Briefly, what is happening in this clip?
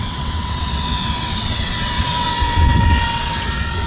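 An E-flite PT-17 RC biplane's electric motor and propeller whining steadily as it flies low.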